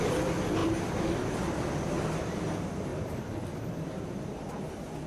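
Garbage compactor truck's engine running close by, then fading steadily as the truck moves away.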